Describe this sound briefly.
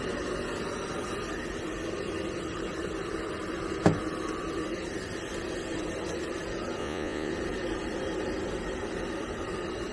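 Handheld Nova hair dryer running steadily, blowing warm air over a dog's coat to dry it after a bath.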